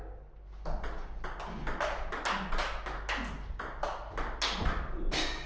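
Table tennis rally: the celluloid-type ball clicking sharply off rackets and table in quick alternation, several hits a second.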